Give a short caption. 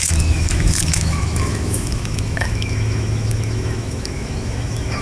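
Scattered scuffs and clicks of footsteps on gritty asphalt.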